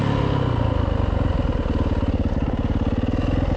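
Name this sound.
dirt bike engine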